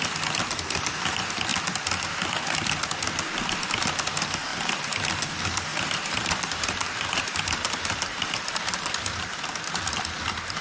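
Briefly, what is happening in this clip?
HO scale model train wheels running over Kato Unitrack across a model truss bridge: a steady, rapid clicking clatter with a light rumble.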